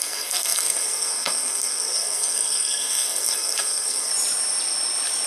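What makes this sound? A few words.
insects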